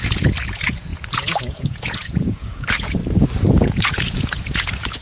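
Hands scooping and sloshing through thick, watery mud into a plastic basket: irregular wet squelches and splashes.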